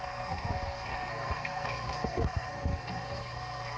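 Hilmor two-stage rotary-vane HVAC vacuum pump running steadily with an even motor hum, pulling a vacuum on old oil that the owner suspects is keeping it from reaching deep vacuum quickly. A few short knocks and clicks sound over the hum.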